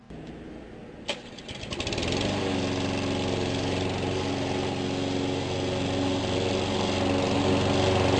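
Red walk-behind gas lawn mower starting: a sharp knock about a second in, then the engine comes up to speed within a second or so and runs loud and steady under load while being pushed.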